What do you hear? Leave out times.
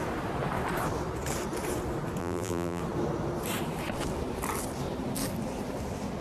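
A long-handled digging tool being pushed into and levered through garden soil to loosen a dahlia tuber clump: faint, scattered crunches and scrapes of soil.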